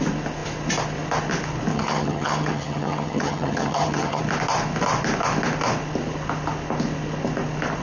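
Silicone spatula stirring flour into beaten eggs in a glass bowl, scraping and tapping against the glass in an irregular run of clicks that is busiest in the middle.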